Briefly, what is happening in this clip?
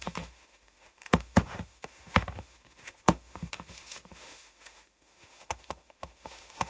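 Irregular knocks, bumps and rustles of a baby doll and its cloth outfit being handled against a desk close to the microphone.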